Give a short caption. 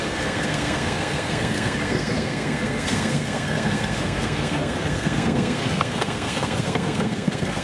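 Single-shaft shredder running under load, its toothed rotor tearing PE aluminized film.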